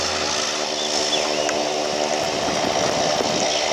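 Cessna 310R's twin piston engines and propellers running steadily as the aircraft begins its takeoff roll, with a few faint high chirps over the top.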